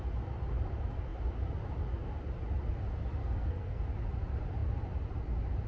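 Steady city street noise with a deep, constant rumble, such as traffic, heard while walking along a busy street.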